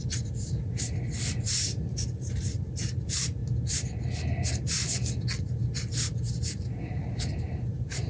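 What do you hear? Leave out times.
Short, irregular scratching and rubbing strokes with occasional clicks, over a steady low hum.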